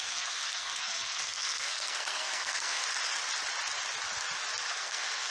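Model electric train, a steam locomotive pulling passenger cars, rolling past with a steady rattling rush of wheels on the track, a little louder in the middle as the cars go by closest.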